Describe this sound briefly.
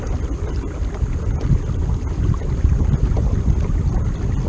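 Wind buffeting the microphone with an uneven, gusty low rumble, over water sounds of a kayak under way.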